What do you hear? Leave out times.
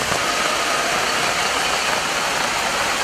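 Heavy rain pouring down on a flooded street as a steady hiss, with traffic driving through the standing water.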